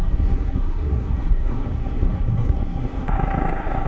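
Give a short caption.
Steady engine and road rumble inside the cab of a Scania S500 truck cruising on a highway.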